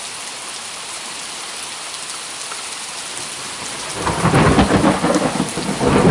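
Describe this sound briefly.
Steady rain falling, an even hiss.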